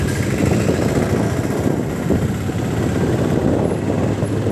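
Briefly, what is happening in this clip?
Motorcycle engine running as the bike rides slowly through traffic, with steady road noise.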